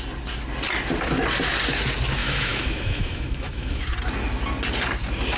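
Paper pages of a spiral-bound workbook being turned and handled: a soft rustle with a few sharp paper flicks, one about half a second in and a couple more near the end.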